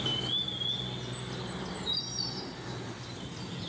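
Birds chirping and whistling in short gliding notes over a steady low hum, in open farmland ambience.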